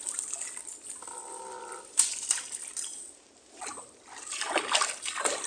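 Water splashing and trickling in a shallow mud pool as a net trap is pulled up out of it, then water running and splashing back over the mud in several uneven bursts.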